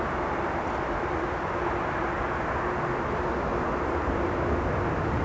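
Four-engined Douglas DC-8 jet airliner climbing away after takeoff: steady jet engine rumble with a faint steady hum, growing slightly louder near the end.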